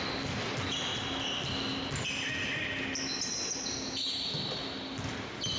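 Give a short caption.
Basketball shoes squeaking in short, high chirps on a hardwood court as players run and cut, with the ball bouncing during play. A steady low hum runs underneath.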